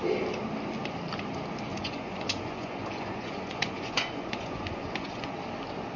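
Eating rice by hand from a steel plate: a short louder sound just after the start, then a few light clicks as fingers and rings touch the plate, over a steady background noise.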